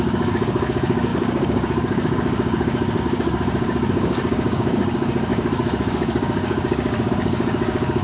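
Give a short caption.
Motorboat engine running steadily, heard from aboard the boat, with the wash of the water under it.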